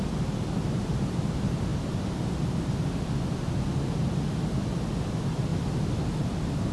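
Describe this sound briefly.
Steady pink noise: a continuous, even hiss weighted toward the low end, with no change in level or character.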